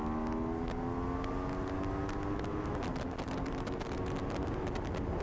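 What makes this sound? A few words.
motorcycle engine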